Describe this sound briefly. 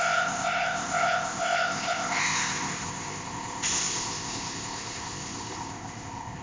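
Interior of a Nagoya Municipal Subway 3000 series train car running between stations.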